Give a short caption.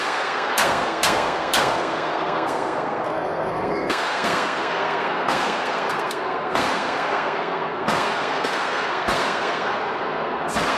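A shot-timer beep.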